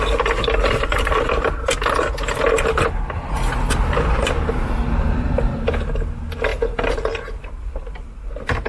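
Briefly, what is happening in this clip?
Plastic dash fascia and head-unit housing clicking, knocking and rattling in irregular handling sounds as the unit is held and pressed into the dashboard, with loose wiring rustling.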